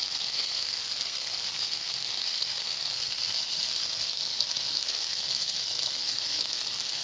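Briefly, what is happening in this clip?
Thin slices of soy-marinated beef sizzling on a hot griddle pan, the marinade bubbling around them in a steady, unbroken hiss.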